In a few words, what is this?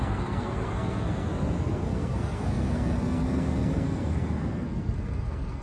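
truck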